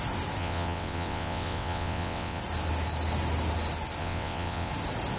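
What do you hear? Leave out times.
Steady, high-pitched chorus of insects such as crickets or cicadas, shrilling continuously with a gentle pulsing.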